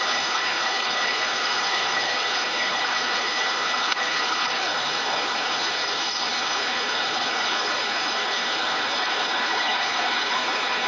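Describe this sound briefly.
ACER 1760 geared-head engine lathe running steadily under a cut, its tool turning the hardened Stellite tip of a forging punch (mid to high 50s Rockwell C).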